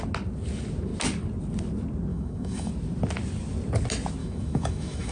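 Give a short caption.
Beer can being crushed and ground underfoot by stiletto boots on wet concrete: irregular crinkling and crackling of the thin metal.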